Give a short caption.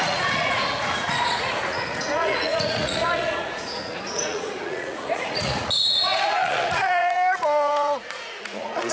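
A basketball bouncing on a hardwood gym floor as it is dribbled, with voices calling out throughout, echoing in a large gym.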